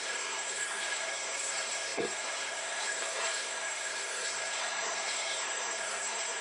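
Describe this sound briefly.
CNC milling machine spindle running while an end mill cuts a metal workpiece: a steady whir and hiss with several high, level tones.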